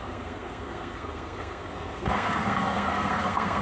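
A faint steady hum, then, after a sudden change about two seconds in, a louder steady rush of water circulating through a Nexus koi pond filter, with a low hum underneath.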